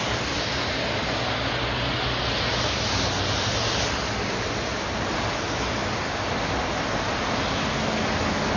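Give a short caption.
Steady wash of highway traffic on wet pavement, with rain.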